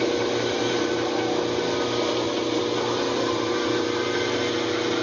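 KMG-style belt grinder running steadily on its Leeson electric motor, with a steady hum and a hiss as the CPM 3V steel cleaver blade is ground against the belt.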